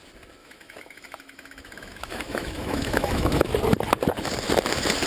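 Mountain bike riding fast down a rough dirt trail: a dense, loud rattle and clatter of the bike and its tyres over the ground, starting about one and a half seconds in.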